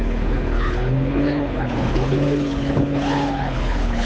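Motorboat engine running, its pitch stepping up and down a few times as the throttle changes, over wind and water noise. A few short calls from people in the water.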